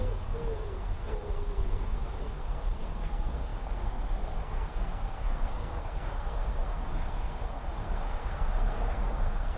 Dorridge, West Midlands, UK - Garden 13
3 minute recording of my back garden recorded on a Yamaha Pocketrak
Solihull, UK, 13 August